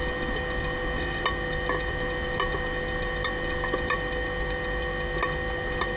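Underwater sound in a pool during an underwater hockey game: irregular sharp clicks, roughly one every half second to a second, from sticks and the puck striking the tiled pool floor. They sit over a steady hum with a few fixed tones.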